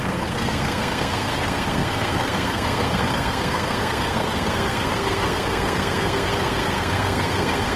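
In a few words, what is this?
car engine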